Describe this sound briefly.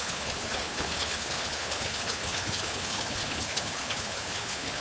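Heavy rain falling steadily onto standing floodwater and wet leaf litter: an even, dense hiss of drops hitting the water.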